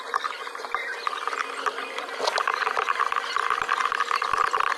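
Shattered iPhone 13 Pro Max back glass being scraped and picked off the phone, a run of small sharp clicks and crackles that grows busier and louder about two seconds in.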